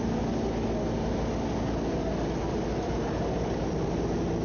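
Sand barge's engine running steadily at close range as the barge motors slowly past, a constant low drone.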